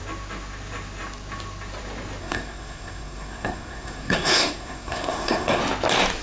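Handling of a 9-volt battery and its plug-in power lead at an Arduino board: a few light clicks, then scraping and rustling with a sharp plastic click about five and a half seconds in.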